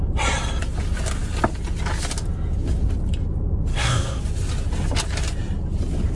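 Sheets of paper rustling as they are handled and flipped, with breathy noises, over a steady low rumble in a car cabin. The two loudest bursts come about half a second in and about halfway through.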